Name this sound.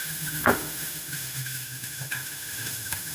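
sizzling food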